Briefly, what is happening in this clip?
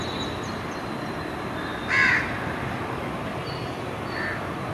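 A crow cawing.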